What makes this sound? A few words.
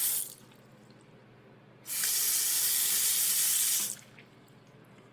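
faucet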